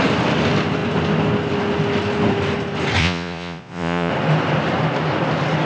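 Inside a moving route bus: the steady run of the engine and road noise, with a low hum. A single sharp knock or rattle comes about three seconds in.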